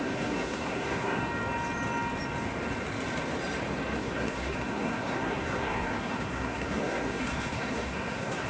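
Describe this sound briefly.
Loaded double-stack container well cars rolling past: a steady rumble and clatter of steel wheels on rail.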